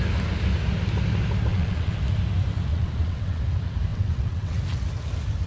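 Wind buffeting the microphone, a steady low rumble with a hiss over it, and a few faint ticks about four and a half seconds in.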